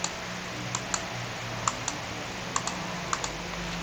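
About ten faint clicks of a computer mouse, many in quick press-and-release pairs, spaced through near-silent room tone.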